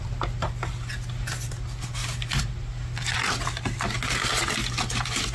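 Banknotes rustling and a glossy cash envelope being handled, its flap opened, with soft crinkles and small taps. There is one sharp tap a little under two and a half seconds in, and most of the crinkling comes in the second half. A faint steady low hum runs underneath.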